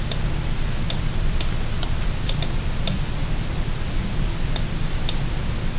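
About ten clicks of a computer mouse at irregular intervals, over a steady low hum.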